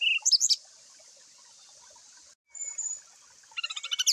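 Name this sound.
flycatcher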